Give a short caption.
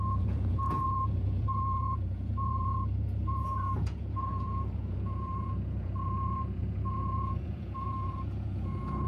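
Heavy truck's reversing alarm beeping in a steady, evenly spaced series over the low rumble of its diesel engine.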